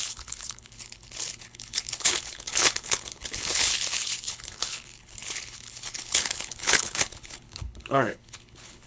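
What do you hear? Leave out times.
Foil trading-card pack wrappers being torn open and crumpled by hand, crackling in irregular bursts.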